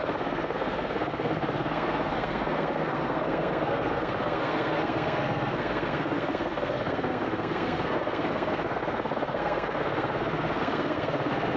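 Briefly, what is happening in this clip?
Mitsubishi UH-60J rescue helicopter (a Japanese Black Hawk with twin turboshaft engines), its rotors beating loudly and steadily.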